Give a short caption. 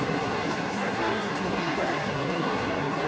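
Freight train wagons rolling past.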